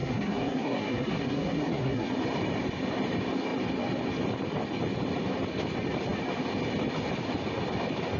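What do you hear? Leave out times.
Indian Railways passenger coach running at speed, heard from its open doorway: a steady, loud rumble of wheels on rails.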